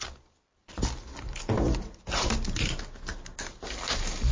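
Crinkling and rustling of foil trading-card pack wrappers and a plastic card sleeve being handled, with a few soft knocks of packs and boxes set on the table.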